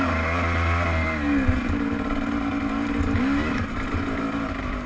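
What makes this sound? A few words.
dirt bike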